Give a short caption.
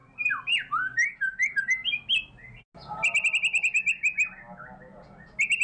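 White-rumped shama singing loudly in fast bursts: rapid trains of sharp, chattering notes mixed with clear whistled phrases, broken by short pauses.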